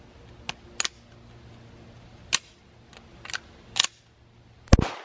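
Semi-automatic handgun being cleared of a double feed by the magazine-rip method: about half a dozen sharp metallic clicks and clacks over four seconds as the magazine is torn out, the slide racked and a fresh magazine seated. Near the end comes one much louder sharp crack with a ringing tail.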